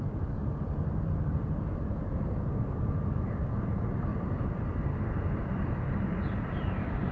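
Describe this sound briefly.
Diesel engine of a large tour coach running steadily as the bus moves past close by and pulls away.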